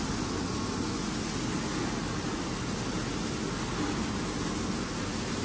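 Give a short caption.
Organic fertilizer granulator production line running: a steady, loud, even machinery noise with no clear rhythm.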